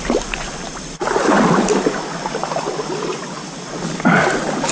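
Water splashing in a few short bursts over a steady stream: one a second in, another near the end.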